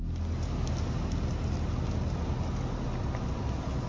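Steady rushing noise of a large fire burning through buildings and vehicles, with scattered small crackles and a low steady hum underneath.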